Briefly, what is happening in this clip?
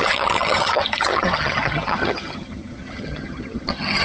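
Handling noise aboard a small skiff.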